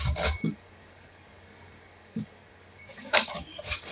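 Clicks and knocks of a computer mouse and keyboard in use: a short cluster at the start, a single click past the middle, and another cluster near the end.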